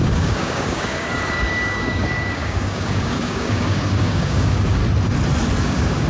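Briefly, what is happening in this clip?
A low, steady engine drone.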